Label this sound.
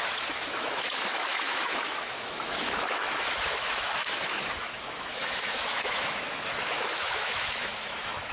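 ocean waves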